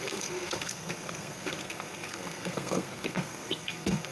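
Young chicks pecking at feed in a metal feeder tray and on the litter: faint, scattered light taps and clicks, with a couple of short peeps about three-quarters of the way through and one sharper click near the end.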